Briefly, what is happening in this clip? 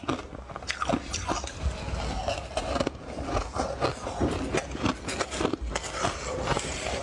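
Close-up crunching of soft, powdery ice being bitten and chewed: a dense run of rapid, crisp crunches with a few short pauses between mouthfuls.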